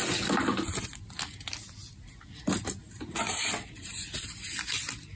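Paper card and packaging being handled on a carpet: a few short rustles and scrapes, the loudest in the first second.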